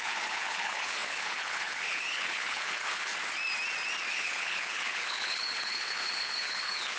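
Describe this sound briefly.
Large theatre audience applauding steadily, with a few high whistles over the clapping.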